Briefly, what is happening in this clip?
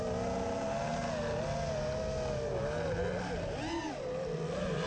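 FPV quadcopter's motors and propellers whining, the pitch rising and falling with throttle changes.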